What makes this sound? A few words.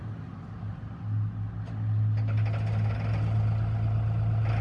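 skid steer engine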